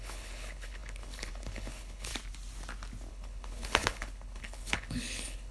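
Rustling and light handling noises of a doll being dressed in a fabric nightgown, with scattered small clicks and a few soft knocks, the loudest about three and a half seconds in.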